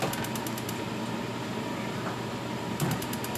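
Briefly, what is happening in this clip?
Frying pans of pancakes being handled on a gas stove: scattered knocks of pan and spatula on metal.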